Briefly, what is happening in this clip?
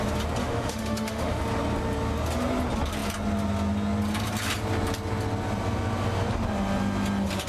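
Group H rally car engine running hard inside the cabin on a gravel stage, its note breaking off and picking up again several times as the gears change. Scattered sharp ticks of gravel against the car run over it.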